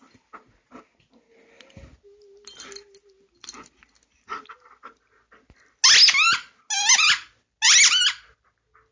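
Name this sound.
squeaky toy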